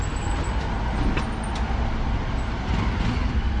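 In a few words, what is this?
garbage truck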